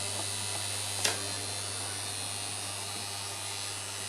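Steady low electric hum from the punched card reader setup, with one sharp click just over a second in and a few faint ticks.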